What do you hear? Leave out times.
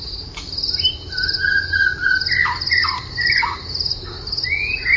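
Songbirds singing.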